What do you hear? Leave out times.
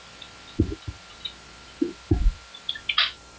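Computer keyboard being typed on: a scatter of irregular soft key clicks and taps, opening with a brief louder rustle. A faint steady high tone runs underneath.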